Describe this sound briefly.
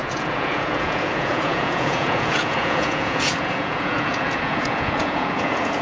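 Irregular sharp clicks and scrapes of a steel trowel throwing mortar onto a rough stone wall.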